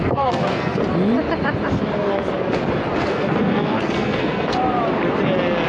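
New Year's firecrackers and fireworks going off all around: many sharp, irregular bangs and crackles in quick succession.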